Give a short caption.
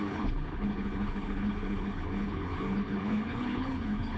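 Citroën Saxo rally car's engine at speed, heard inside the cabin: it revs hard, its pitch climbing and falling again and again as the gears change, over road and wind noise.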